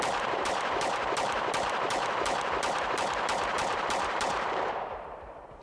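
Rapid string of 9mm pistol shots from a compensated SIG Sauer P365X Macro firing 124-grain hollow points, about three to four shots a second, stopping about four seconds in as the echo dies away. The pistol cycles the hollow points with no failures.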